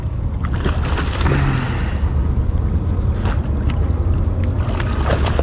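A hooked salmon splashing at the surface beside the boat and a landing net dipping in to scoop it, the splashes crackling more often and harder over the last few seconds. Underneath runs a steady low rumble of wind on the microphone.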